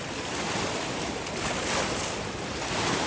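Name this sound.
sea waves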